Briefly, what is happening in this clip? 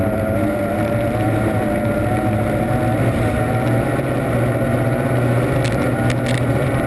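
Formula 1 tunnel powerboat's outboard racing engine running hard at speed, heard from on board the boat. The engine note is steady and loud.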